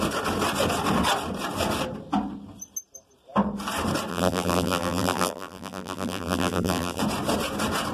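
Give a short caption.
A body file rasping back and forth over lead loading on a car body panel, with squeaks as the file is angled to follow the curve of the panel. The filing comes in long runs of steady strokes, broken by four short pauses.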